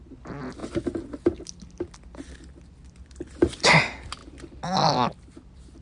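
Macerator pump parts being worked together by hand, with scattered small clicks and scrapes, then a sharp breathy huff about three and a half seconds in and a short strained grunt a second later from the effort of forcing them together.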